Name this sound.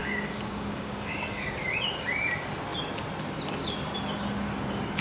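bird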